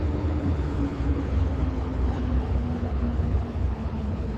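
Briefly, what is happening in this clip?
Inside a Hong Kong MTR M-train metro car on the move: a steady low rumble from the running gear, with a traction-motor whine that falls steadily in pitch as the train slows down.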